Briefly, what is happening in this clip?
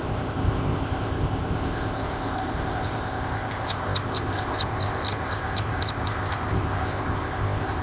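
Bench fume extractor fan running steadily, a constant fan noise with a faint hum.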